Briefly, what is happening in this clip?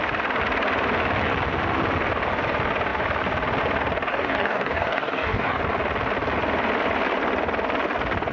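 Helicopter flying in and coming overhead, its rotor and engine noise loud and steady.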